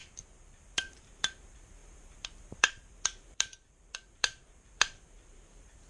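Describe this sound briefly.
Multitool pliers' cutting jaws snipping through the thin sterling silver shell of a weighted candlestick.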